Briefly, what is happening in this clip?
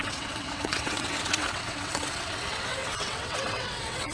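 Traxxas TRX-4 Bronco RC crawler's electric motor and drivetrain whining as it crawls over rock.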